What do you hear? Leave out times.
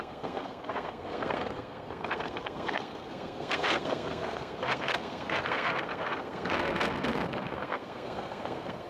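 Wind buffeting the microphone of a camera on a moving bicycle, with road noise, passing vehicles now and then, and several sharp knocks.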